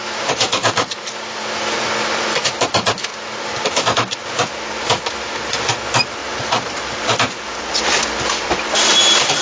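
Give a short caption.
Steel Japanese chisel driven by a hammer into a softwood timber beam, chopping out a dovetail socket: quick runs of sharp blows, several at a time, with short pauses between runs.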